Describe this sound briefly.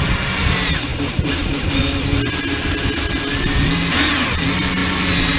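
Cordless drill driving a screw through a plastic tail light housing, the motor running steadily with its pitch dipping now and then as the screw bites.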